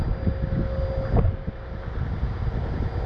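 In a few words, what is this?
heavy machinery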